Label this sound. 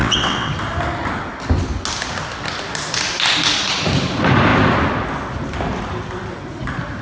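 table tennis ball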